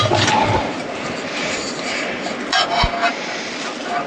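Metal camp mugs being handled and picked up, with one sharp metallic clink a little under three seconds in that rings briefly, then a soft low bump.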